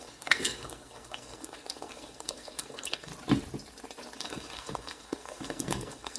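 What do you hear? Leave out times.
Beaten eggs sizzling and crackling in hot oil in a square nonstick frying pan. A few louder clinks of utensils break in.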